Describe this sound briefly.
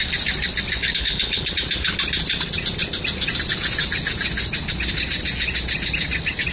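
Night insects.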